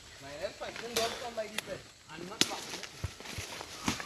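Several sharp snaps and cracks of twigs and brush as someone pushes quickly through forest undergrowth, with faint distant calling in the background.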